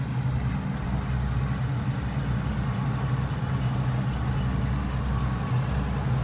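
Boat engine running steadily while the boat cruises, a constant low hum under an even rushing noise.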